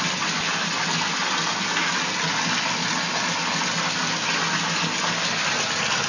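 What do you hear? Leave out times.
Bath tap running into a bathtub already holding water: a steady, even rush of water.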